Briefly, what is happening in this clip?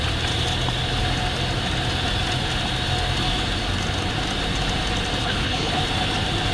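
Cessna 172M's four-cylinder piston engine and propeller droning steadily on final approach, heard from inside the cabin, with a thin steady high tone above the drone.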